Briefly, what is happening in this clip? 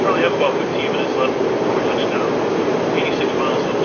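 Steady cabin roar inside a Canadair Regional Jet CRJ900 in flight, from its rear-mounted turbofan engines and the airflow. Indistinct voices come and go over it a few times.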